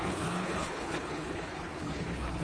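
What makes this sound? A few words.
truck engine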